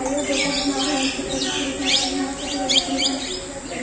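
Small birds chirping, many short high calls coming quickly and overlapping, over a faint steady low drone.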